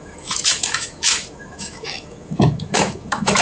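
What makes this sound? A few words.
handling noise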